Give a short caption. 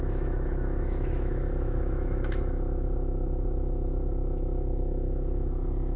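Steady low engine hum with a stack of even, unchanging tones, heard from inside the cabin: the 2011 VW Caddy Mk3's engine idling.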